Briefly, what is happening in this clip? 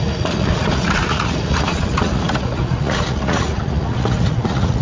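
Durango & Silverton narrow-gauge passenger cars rolling slowly past, a steady rumble with wheels clicking and clanking over the rail joints.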